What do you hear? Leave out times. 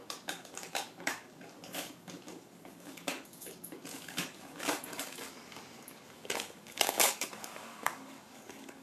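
A dog chewing and tearing at the crinkly wrapper around a treat.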